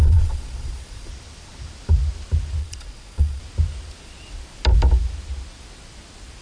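Irregular low, hollow thumps and knocks carried through the kayak hull, about eight in all, the loudest near the start and a cluster about four and a half seconds in, with a couple of faint clicks.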